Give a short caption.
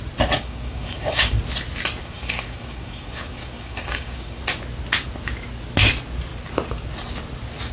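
Plastic parts of a Transformers Studio Series 86 Ratchet action figure clicking and knocking as they are folded and snapped into place by gloved hands. The clicks are scattered and irregular.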